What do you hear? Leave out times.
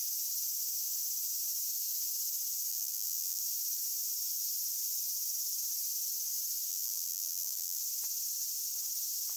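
Steady, high-pitched insect chorus.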